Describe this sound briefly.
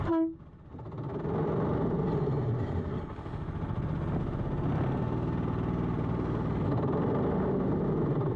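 Small petrol engine of a motorized railcart running under way, its pitch rising and falling as the throttle opens and eases off.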